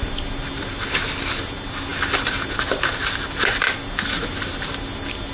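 Small clicks and rustles of a steel folding pocket knife being handled, with two sharper clicks in quick succession a little before four seconds in.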